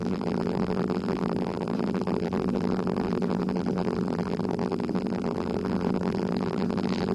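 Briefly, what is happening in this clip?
Steady low hum, a constant droning tone with a faint hiss beneath it.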